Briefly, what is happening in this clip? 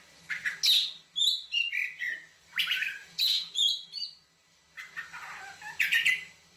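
Caged oriental magpie-robin singing loudly.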